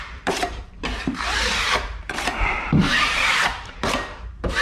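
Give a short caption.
Metal taping knife drawn in repeated strokes down drywall tape bedded in wet joint compound, scraping off the excess mud. There are short sharp clicks between the strokes.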